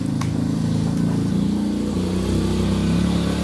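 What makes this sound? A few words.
vehicle engine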